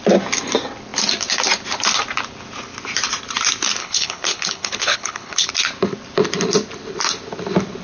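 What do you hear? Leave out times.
Handling noise from a pair of cheap plastic Jingyu JYW 1312 toy night-vision goggles being turned over in the hands: irregular plastic clicks and scuffs.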